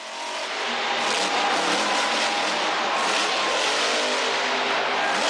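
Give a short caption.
Monster truck's supercharged V8 engine revving hard, with its pitch rising and falling.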